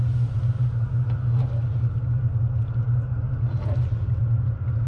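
Steady low roar of a gas burner firing under a large cast-iron stew kettle at the boil.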